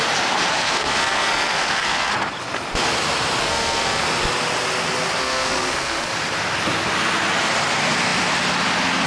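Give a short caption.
Outdoor traffic and car engine noise with wind rushing over the microphone, a steady noisy wash with a faint low engine hum. The sound jumps abruptly in level several times where the footage is cut.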